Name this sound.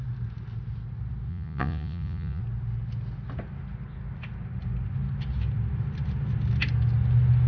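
rumble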